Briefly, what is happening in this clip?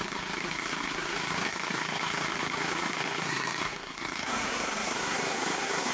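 212cc single-cylinder four-stroke gasoline engine running steadily while driving a high-pressure washer pump, with the hiss of the water jet.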